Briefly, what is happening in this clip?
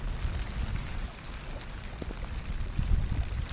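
Steady rain falling.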